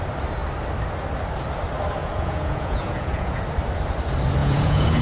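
Outdoor park ambience: a steady low rumble with a few faint, scattered bird chirps.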